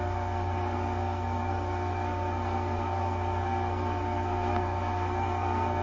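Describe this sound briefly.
Steady electrical hum and buzz: a low hum with several steady higher tones stacked above it, unchanging throughout, with a few faint knocks underneath.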